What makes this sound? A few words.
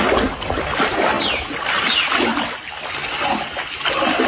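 wading water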